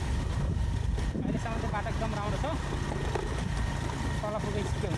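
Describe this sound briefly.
Motorcycle engine running at a steady pace while riding, under heavy wind buffeting on the microphone.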